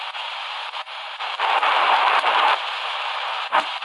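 Shortwave static hissing from the XHDATA D-328 portable radio's small speaker, tuned between stations, with scattered clicks. A louder rush of noise comes about two seconds in, and a sharp crackle near the end.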